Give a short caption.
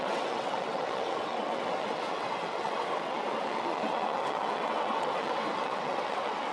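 Electric-hauled express passenger train passing close by at speed without stopping: a loud, steady rush of coach wheels running on the rails.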